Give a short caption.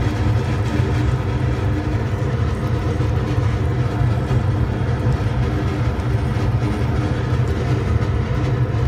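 Pork and sticky char siu sauce sizzling in a rice cooker's inner pot.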